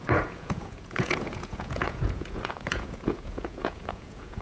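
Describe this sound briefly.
Teeth biting into a block of eating chalk.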